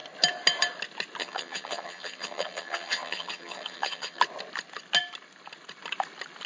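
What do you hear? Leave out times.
Fork beating eggs in a glass bowl.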